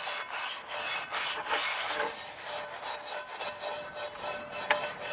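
Steel wool scrubbing the inside of a Wagner No. 8 cast iron skillet in a quick run of scraping strokes. It is taking off baked-on crud loosened by a lye bath.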